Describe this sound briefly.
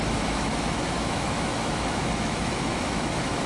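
Cessna 172 Skyhawk's piston engine and propeller droning steadily in cruise, heard from inside the cockpit with the rush of air over the cabin.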